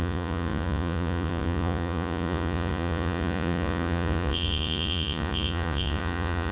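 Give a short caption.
Motorcycle tricycle (motorcycle with sidecar) riding along a street: its small motorcycle engine running steadily under the hum of road and wind noise.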